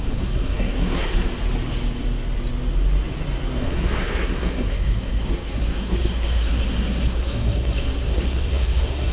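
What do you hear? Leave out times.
Intercity bus driving at night, heard from inside the cabin: steady low engine and road rumble, the engine note shifting in pitch a few times.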